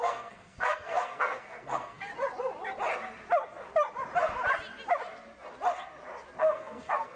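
A dog barking over and over in short, high-pitched yips, two or three a second without a pause.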